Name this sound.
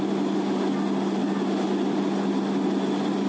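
drilling rig engine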